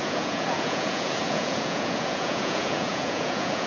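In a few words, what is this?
ocean waves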